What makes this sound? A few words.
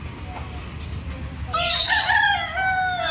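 rooster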